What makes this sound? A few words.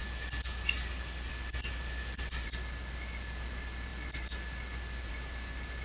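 computer mouse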